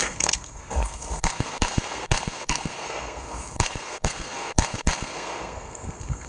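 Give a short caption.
Semi-automatic pistol firing about two dozen shots, mostly in quick pairs and short strings.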